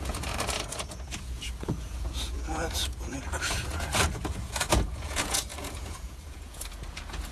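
Scattered clicks and light rattles of hands and a tool working at the truck cab's overhead radio panel, over a low steady hum in the cab.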